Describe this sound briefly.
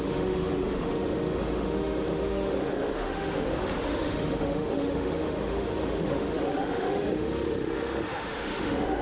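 Go-kart engine running hard under the driver's seat while racing, its note steady with brief dips a few times as the throttle comes off.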